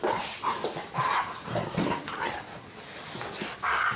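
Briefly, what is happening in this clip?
Labradors, two adults and a young puppy, play-wrestling.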